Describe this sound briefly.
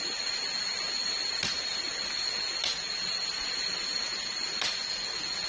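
Machete chopping into a green palm stem to open it for the palm heart.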